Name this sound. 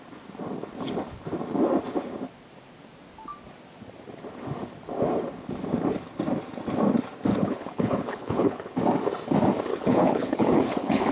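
footsteps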